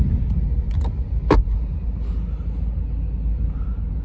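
A steady low rumble with a single sharp click about one and a half seconds in, and a couple of fainter clicks just before it.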